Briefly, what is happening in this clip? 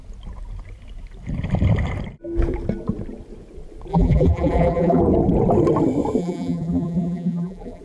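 Scuba diver breathing underwater through a regulator: several exhalations, each a gush of bubbles.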